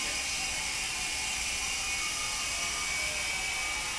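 HobbyKing DragonFly coaxial micro helicopter in flight: its small electric motors and twin counter-rotating rotors whirring in a steady high whine.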